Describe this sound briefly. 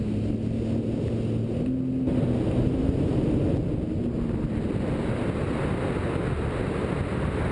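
Sea-Doo GTX iS personal watercraft running at speed, its engine note rising and falling with the throttle over the rush of water and wind.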